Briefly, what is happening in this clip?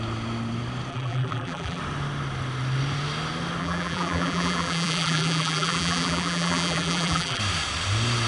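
Kawasaki jet ski's engine running under throttle, with water spray hissing off the hull.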